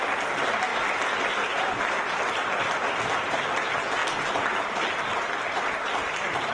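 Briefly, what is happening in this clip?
Concert audience applauding.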